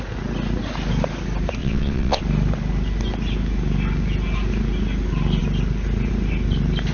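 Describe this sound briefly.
Mother cat purring steadily while her newborn kittens suckle, the purr swelling and fading in a regular in-and-out rhythm, with a few soft clicks.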